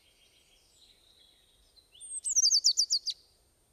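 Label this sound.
lovebird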